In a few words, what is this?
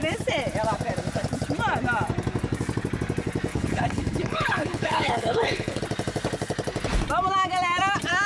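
voices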